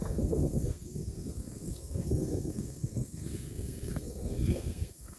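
Footsteps on dry grass with wind rumbling on a phone microphone, in an irregular low buffeting.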